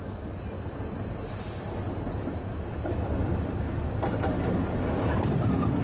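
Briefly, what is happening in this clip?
An oncoming WDP-4D diesel locomotive passing close on the adjacent track, its engine rumble building to a peak as it goes by.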